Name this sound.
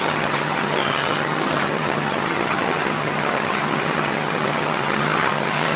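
wading in water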